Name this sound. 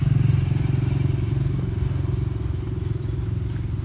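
engine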